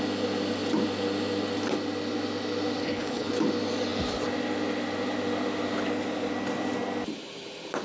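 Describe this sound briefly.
TIG arc from an R-Tech TIG261 inverter welder tack welding stainless steel strip.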